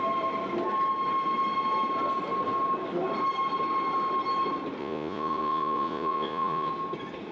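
Narrow-gauge train's coach and goods wagons rolling over curved track and pointwork, wheels rumbling with a steady high-pitched flange squeal that breaks off now and then and stops about seven and a half seconds in. The rumble fades away near the end as the last wagon clears.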